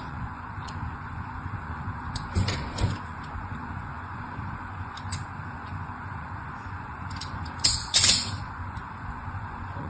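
Thin blade scoring lines into the surface of a bar of soap: light, crisp scratching strokes, the loudest about three seconds in and about eight seconds in.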